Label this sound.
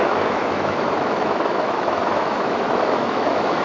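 helicopter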